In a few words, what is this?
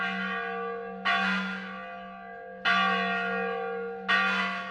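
church bell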